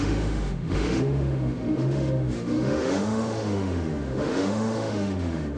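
Pickup truck engine revved several times through its aftermarket exhaust, the pitch rising and falling with each rev. The exhaust has just been repaired and no longer leaks.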